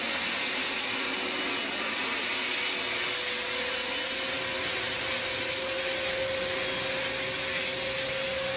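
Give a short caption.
Beriev Be-200 amphibian's two Progress D-436TP turbofan engines running at taxi power: a steady jet whine and rush.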